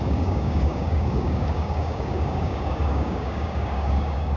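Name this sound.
train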